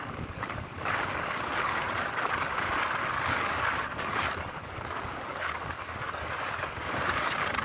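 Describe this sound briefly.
Wind rushing over the microphone of a motorcycle riding at speed on an open highway, with the bike's engine and road noise underneath.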